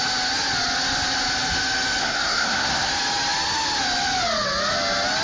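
FPV quadcopter's electric motors and propellers whining, picked up by the camera on the drone. The pitch wavers with the throttle and dips briefly about four and a half seconds in.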